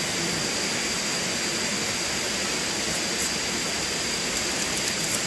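Steady, even rushing noise, with a faint high thin tone held above it.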